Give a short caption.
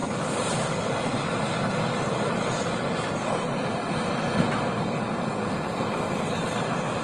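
Handheld butane canister blow torch burning with a steady hiss while its flame heats a motorcycle wheel hub to loosen the old rubber bushing.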